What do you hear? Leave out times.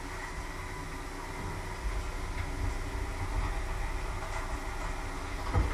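Electric kettle heating water.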